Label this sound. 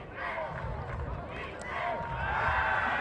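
crowd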